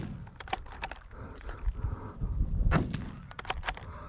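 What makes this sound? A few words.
rifle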